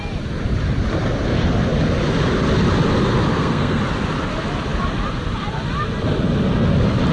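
Sea waves breaking and foaming surf washing up the shore close by, a continuous rush that swells louder about one and a half seconds in and again near the end.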